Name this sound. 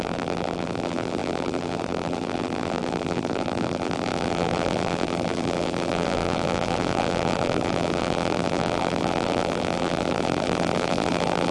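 ocean waves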